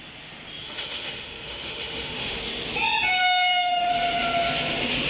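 Passenger train running with a rumble that grows steadily louder, then a train horn sounds one long blast of about two seconds, starting about two and a half seconds in.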